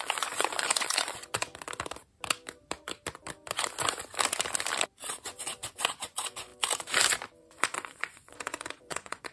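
Paper blind-bag envelope crinkling and rustling as it is handled and cut open with scissors, in irregular crackly bursts with brief pauses.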